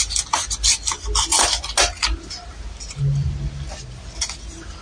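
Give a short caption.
Craft paper being handled and crinkled on a cutting mat.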